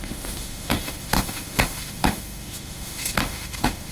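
Military boots striking a tiled floor as soldiers march in step and come to a halt: four sharp footfalls about half a second apart, a pause of about a second, then two more.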